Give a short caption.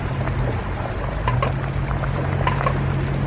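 Wooden spoon stirring food in a stainless-steel pot simmering on a portable camp stove, with liquid sloshing and a few light clicks of the spoon. Under it runs a steady low mechanical hum.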